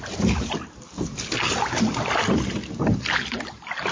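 Small rowboat being rowed across a lake: repeated oar strokes swishing and splashing in the water, with wind rumbling on the microphone.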